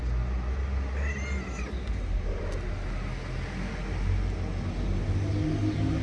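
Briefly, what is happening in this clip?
Kittens meowing: a handful of short, high meows, each rising and falling in pitch, scattered through.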